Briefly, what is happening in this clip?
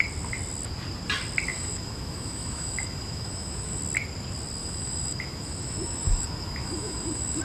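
Insects shrilling steadily, one high tone constant and a higher one pulsing, over a low background rumble.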